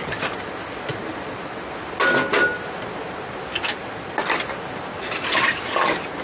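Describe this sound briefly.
Split firewood being handled beside a wood stove.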